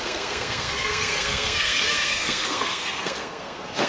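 Water churning and sloshing around a 1/10-scale Axial SCX10 III Base Camp RC crawler as it wades through a river almost up to its roof, with the crawler's electric motor and drivetrain running under the water noise. A brief louder splash about three and a half seconds in.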